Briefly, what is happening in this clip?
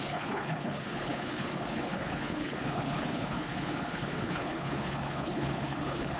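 Volvo mini excavator running steadily at working speed, its diesel engine giving a constant, even drone with a few faint knocks as the operator works the hydraulic controls.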